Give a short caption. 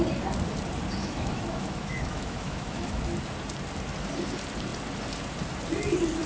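Steady splashing and trickling of water with fine scattered drips, such as an aquarium filter's return pouring onto the tank's water surface.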